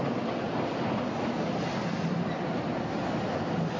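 Purple Randen tram of Kyoto's Keifuku Arashiyama line rolling slowly into the station, its wheels running steadily on the rails.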